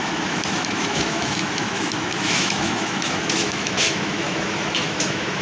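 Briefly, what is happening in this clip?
Steady background hiss with scattered light clicks from handling a wire at a metal binding-post terminal.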